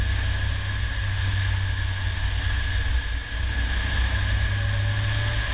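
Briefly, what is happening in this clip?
Polaris Slingshot three-wheeler driving at a steady pace, its engine giving a low drone under steady wind rush and road noise on a hood-mounted camera.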